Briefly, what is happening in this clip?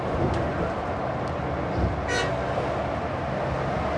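Steady road and wind noise of vehicles travelling on a highway.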